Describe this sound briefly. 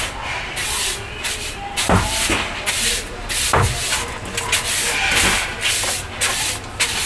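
Stiff-bristled plastic broom sweeping a hard floor in a run of short, irregular brushing strokes, with a few sharper knocks among them.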